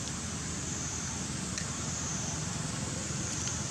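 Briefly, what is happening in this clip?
Steady outdoor background rumble, like distant road traffic, with a high hiss over it and a few faint ticks.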